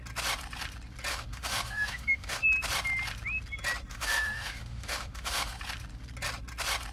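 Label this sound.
shovel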